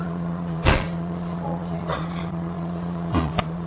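A single thump about a second in and two quick sharp knocks near the end, over a steady low hum.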